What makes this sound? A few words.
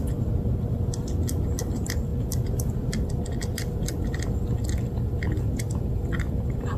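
cat eating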